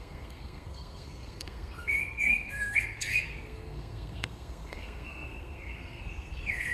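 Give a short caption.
A songbird singing in spring woodland.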